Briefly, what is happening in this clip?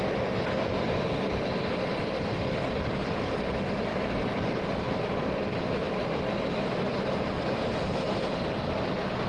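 BAe 146-200 jet airliner running on the ground: a steady whine and rush of turbine noise, with a few constant tones over it.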